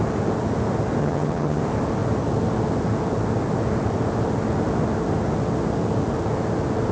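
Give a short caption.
Steady rushing background noise of a room recording, even and unchanging throughout, with a faint steady hum under it.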